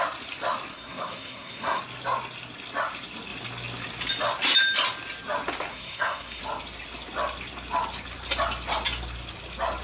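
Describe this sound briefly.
Ceramic bowls and dishes being washed by hand in a plastic basin of water: a steady run of short clinks and knocks as they are picked up and set down.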